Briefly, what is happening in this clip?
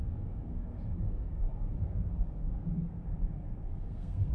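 A steady low rumble with uneven, fluttering loudness.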